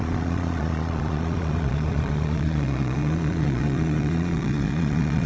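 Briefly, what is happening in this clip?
Mercedes estate car's engine idling steadily, a low hum that shifts slightly in pitch a couple of times.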